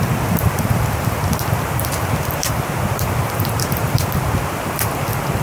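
Wood fire burning: a low steady rush of flames with scattered small crackles and three sharper pops, the loudest a little under two and a half seconds in.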